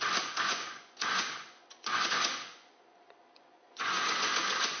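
1956 Friden STW-10 electromechanical calculator with its motor-driven carriage shifting, in bursts of rapid mechanical clatter: three short runs in the first three seconds, then a longer one about four seconds in. The carriage shift is working.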